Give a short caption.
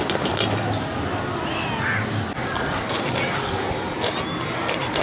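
Small fish being scaled against the edge of an aruvamanai, a curved floor-mounted iron blade: short, irregular scratchy clicks as the scales are scraped off.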